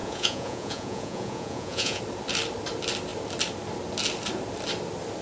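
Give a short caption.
Dubl Duck Goldedge straight razor scraping through lather and stubble on the cheek: a faint series of short rasping strokes, irregularly spaced.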